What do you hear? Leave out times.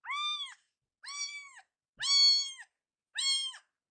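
Very young tabby kitten crying loudly in short, high, arching meows.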